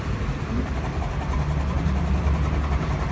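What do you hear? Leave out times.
A steady low rumble of background noise, with no distinct event.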